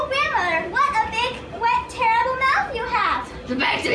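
Children's voices: several kids talking and calling out in quick bursts, with no clear words.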